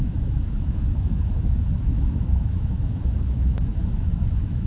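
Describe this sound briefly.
Steady low rumbling noise with no distinct events.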